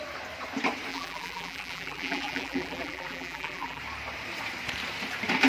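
Palm sap trickling from a strainer basin into a wide wok, a steady watery hiss with a few light knocks.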